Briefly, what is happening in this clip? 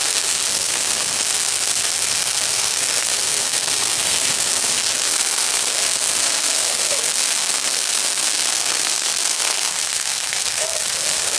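A row of ground fountain fireworks spraying sparks with a steady, dense hiss like heavy rain.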